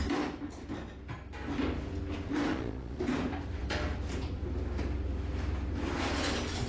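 Steady low hum of a fishing boat's engine, with several sharp hollow knocks and clunks as longline gear is handled on the deck. A broad rush of noise swells near the end.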